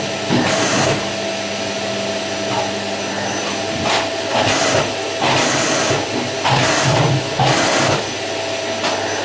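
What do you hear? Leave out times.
Canister vacuum cleaner running steadily, a constant hiss with a hum.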